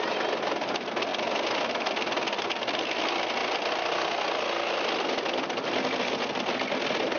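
Steady engine drone of the gas-powered hydraulic pump that drives the rescue tools, running under load during a vehicle extrication.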